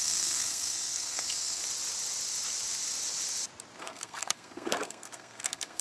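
Steady high-pitched insect chorus that cuts off suddenly a little past halfway. After it come scattered light clicks and knocks.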